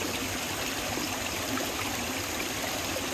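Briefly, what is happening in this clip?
Steady rush of water flowing through shallow water.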